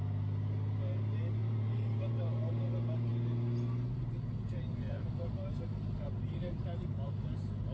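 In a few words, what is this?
car engine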